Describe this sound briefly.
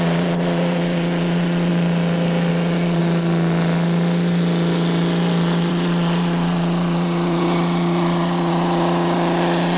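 Dodge Ram diesel pickup engines held at high revs while pulling a weighted sled, a steady drone. In the first pull the pitch sags slowly as the truck bogs under the sled.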